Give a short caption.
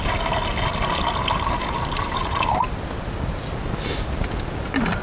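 Water poured into a container.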